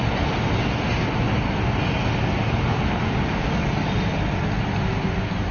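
Steady, loud rumble of heavy mining machinery: a giant haul truck being loaded with rock by a rope shovel.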